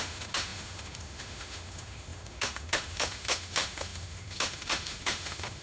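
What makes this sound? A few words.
chopping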